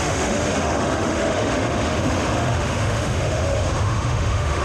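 Airliner jet engines running loud and steady: a deep rumble with a faint high whine over it.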